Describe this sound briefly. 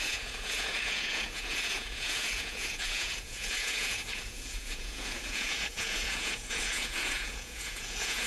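Snowboard sliding and carving over packed snow.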